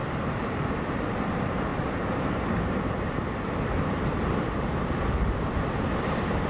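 Seawater surging and churning white through a narrow rock-walled channel: a steady rushing noise with a heavy low rumble.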